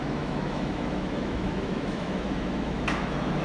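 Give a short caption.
Tokyo Metro 02 series subway train standing at the platform with a steady low electrical hum from its on-board equipment.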